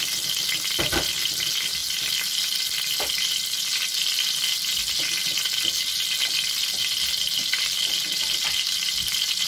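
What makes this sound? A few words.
frying oil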